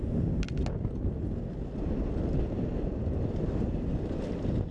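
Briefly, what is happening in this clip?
Wind buffeting a helmet-mounted action camera's microphone at downhill mountain-bike speed, mixed with the rumble of tyres and the rattle of the bike over a dirt and gravel trail. A few sharp clicks stand out from the steady noise.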